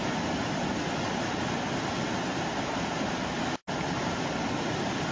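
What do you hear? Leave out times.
Loud, steady rushing of a flash-flood torrent.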